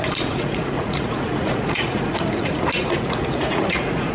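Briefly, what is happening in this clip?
Chewing and mouth clicks from a person eating.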